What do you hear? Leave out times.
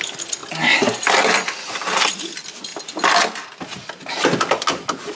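Older car's engine: short clicks and handling noises.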